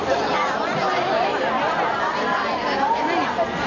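Many voices talking over one another in a hall: steady crowd chatter with no single speaker standing out.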